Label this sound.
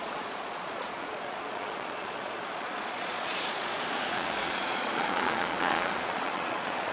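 road traffic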